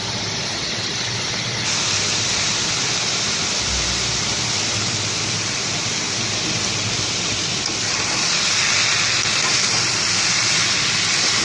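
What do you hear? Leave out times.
Grated carrot, beetroot and onion sizzling in oil in a pan while being stirred with a spatula, with a few clicks of the spatula against the pan.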